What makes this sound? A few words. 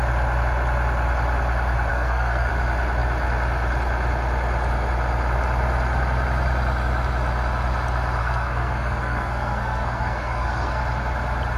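tractor engine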